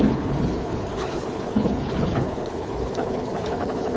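Steady low rumble of a bus on the move, engine and road noise heard from inside the cabin, with a couple of brief louder bumps.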